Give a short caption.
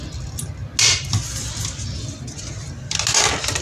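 A few sharp plastic clicks and taps as an LCD panel's frame and wiring are handled.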